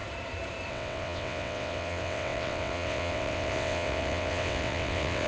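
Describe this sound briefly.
Class 232 diesel locomotive hauling a train of log wagons past, its engine growing steadily louder as it approaches, with a whine that falls slightly in pitch.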